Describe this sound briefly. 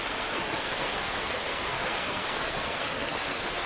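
A steady, even rushing noise with no distinct events, like running water or hiss.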